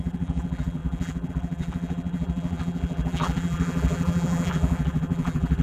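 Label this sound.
motorcycle engine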